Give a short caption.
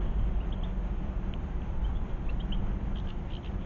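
Small songbirds calling in short rapid trills.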